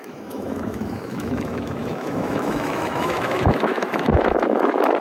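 Wind rushing over the microphone as an Inmotion V12 electric unicycle rolls along a concrete path, building after about a second. Two sharp thumps come about three and four seconds in.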